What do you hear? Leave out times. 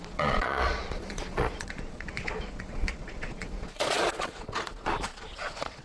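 Handling noises at a metal sheet tray of stuffed sausage.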